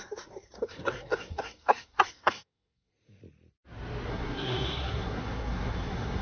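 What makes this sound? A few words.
siren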